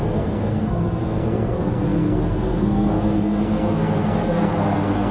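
Bristol Maxie 400 scooter's engine running steadily as it rolls along at low speed, an even drone.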